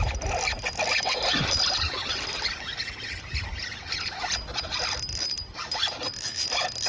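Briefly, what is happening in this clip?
Spinning reel being cranked to retrieve a frog lure.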